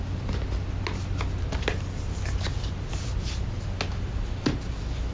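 Hands handling an iPad in a silicone folding folio case, folding the cover over the screen and closing it: a string of about eight light taps and clicks, irregularly spaced, over a steady low hum.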